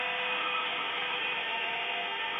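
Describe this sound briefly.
Steady electrical hum of several pitched tones from the oxyhydrogen (HHO) torch rig.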